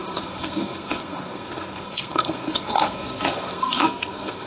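Someone chewing a piece of crispy fried pork coated in salted egg yolk, giving a string of short, irregular crunches: the sign that the coating is crisp.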